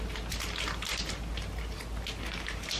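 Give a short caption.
Small plastic snack wrapper crinkling and crackling in the hands as it is opened and handled, a scatter of short crisp clicks.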